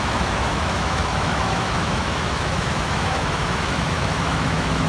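Debris-laden flash-flood water rushing steadily down a creek channel, the churning flow at the front of a debris flow.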